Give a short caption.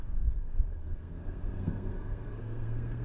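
Hyundai Veloster Turbo's freshly swapped 1.6-litre turbocharged four-cylinder engine running as the car drives, heard from inside the cabin.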